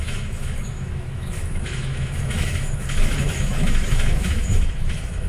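City bus heard from inside the cabin as it gathers speed: a low engine drone under road noise, with loose fittings rattling on and off.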